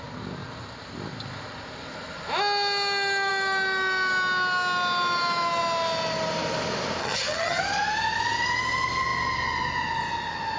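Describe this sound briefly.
Fire engine siren on a responding pumper.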